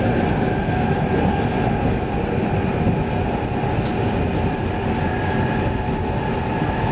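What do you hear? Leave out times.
Stockholm commuter rail X10 electric train running, heard from inside the passenger car.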